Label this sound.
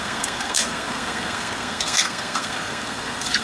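clam shells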